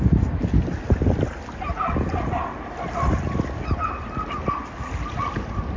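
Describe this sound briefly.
Wind buffeting the microphone in uneven low gusts, with a few heavier thumps.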